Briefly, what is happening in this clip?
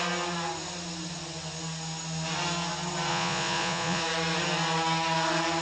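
Quadcopter with MS2208 brushless motors and 8-inch props hovering: a steady multi-toned buzz whose pitch wavers gently as the motors make small speed corrections, with slow swells and dips in loudness.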